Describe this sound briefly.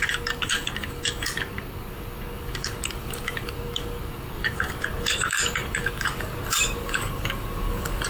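Small plastic toy cement mixer truck being turned over in the hands, giving irregular light clicks and taps of hard plastic, over a faint steady hum.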